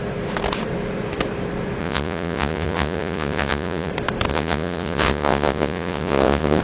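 A steady low hum with a constant tone, overlaid by irregular sharp clicks and crackles that come more often and louder in the second half.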